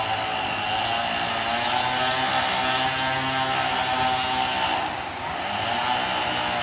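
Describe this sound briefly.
A high insect drone that swells and fades over and over runs throughout.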